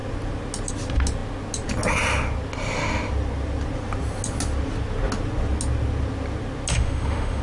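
Scattered, irregular clicks of a computer mouse and keyboard over a low steady hum.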